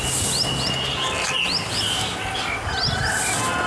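Small birds chirping, many short quick high chirps repeated through the moment, over a low steady hum, with one sharp click near the end.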